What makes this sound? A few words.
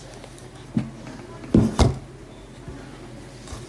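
knock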